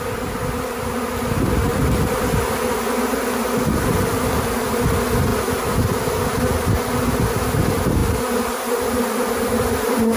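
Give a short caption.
A swarm of honeybees buzzing steadily, thousands of bees flying around and crowding onto a hive as the swarm moves in through its entrance.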